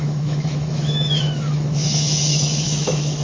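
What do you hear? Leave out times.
Small grey tabby kitten meowing.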